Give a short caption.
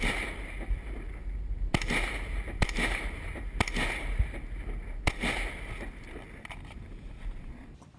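A series of sharp cracks.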